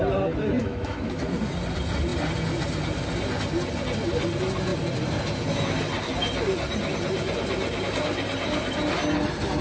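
Stick (arc) welding on a steel axle tube: a steady, dense crackle from the electrode arc. Voices talk over it and a low hum runs underneath.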